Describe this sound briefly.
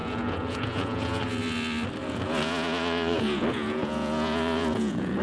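Wolf GB08 Thunder sports-prototype racing car's engine at high revs.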